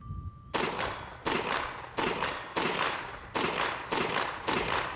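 Ruger 22 Charger .22 LR pistol firing eight quick shots, about two-thirds of a second apart, starting just under a second in. Each shot is followed by the ring of the steel target it hits.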